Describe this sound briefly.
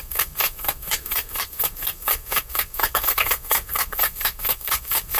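A deck of tarot cards being shuffled by hand.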